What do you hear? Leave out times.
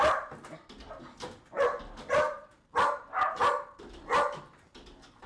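Shetland sheepdogs barking.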